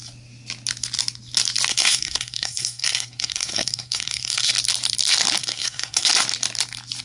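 Foil wrapper of a trading-card pack being torn open and crinkled by hand: a dense run of crackles that starts about half a second in, is loudest near the end, and stops just before the end. A steady low hum runs underneath.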